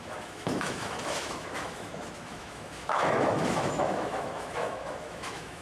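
Bowling alley lanes: balls rolling with a steady rumble and pins clattering. A sharp knock comes just under half a second in, and a louder crash of pins about two and a half seconds in.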